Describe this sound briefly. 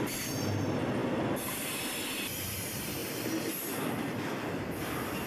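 Double-stack container well cars of a freight train rolling past close by, steel wheels rumbling on the rails.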